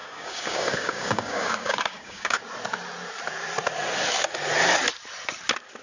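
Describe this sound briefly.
Skateboard rolling on concrete, the wheels giving a steady rumble broken by a string of sharp clacks and smacks as the board is popped, hits and lands.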